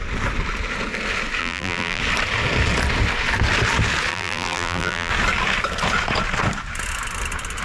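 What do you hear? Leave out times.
Bicycles rolling along a sandy, stony dirt road, with wind rushing over the microphone.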